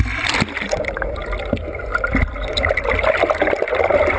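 Seawater rushing and splashing over an action-camera housing as it is pushed through the choppy surface. Once it is under, this gives way to a bubbling gurgle near the end. A steady low rumble and scattered knocks run underneath.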